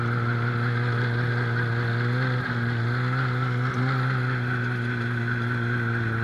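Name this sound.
snowmobile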